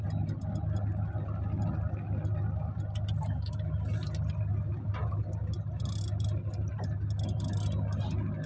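Small boat's outboard engine running steadily at low speed, with rapid, irregular light ticking over it.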